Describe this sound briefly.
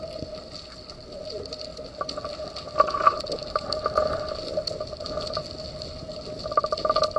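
Underwater sound picked up through a camera housing: a steady faint hum, with muffled swishing surges from the diver's movement.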